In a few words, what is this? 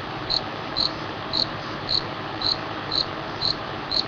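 insect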